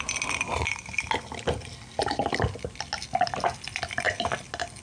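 A person drinking pink lemonade from a glass mug in a run of gulps and swallows, with liquid sounds, close to the microphone.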